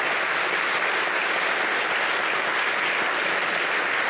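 Steady applause from a chamber full of legislators clapping.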